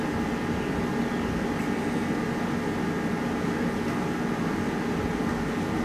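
A vehicle engine running steadily, a constant drone with no change in speed.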